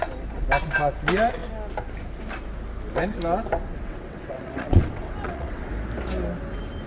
Marktplatz, Manheim, Germany - Klimacamp infostand
info stand for the climate camp activities which take place here in the village Manheim August and September. Manheim is directly affected by the brown coal mining and will probably disappear around 2022. Interesting note: the chief of RWE power, the company who runs the energy and mining business in this area, grew up in this village.
(Sony PCM D50, DPA4060)